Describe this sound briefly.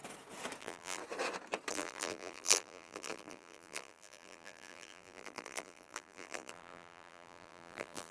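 Thin rolled titanium stovepipe handled in leather gloves while its tension rings are worked down it.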